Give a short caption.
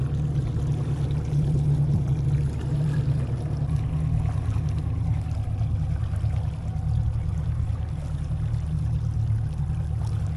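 A 60 hp outboard motor running slowly, a steady low hum, under water rushing and splashing along the boat's hull.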